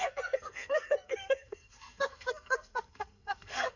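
Laughter: quick runs of short giggling bursts.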